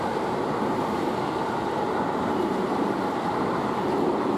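EF210 electric locomotive and container freight train approaching on the rails, a steady rumbling noise of wheels on track.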